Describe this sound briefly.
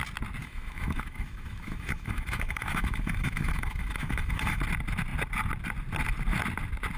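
Mountain bike descending a rough dirt and rock trail, heard from a camera mounted on the rider: a constant rush of wind on the microphone, with frequent sharp clattering knocks as the tyres and bike frame hit rocks and ruts.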